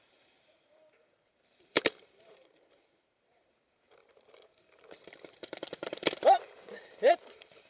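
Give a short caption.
Paintball markers firing.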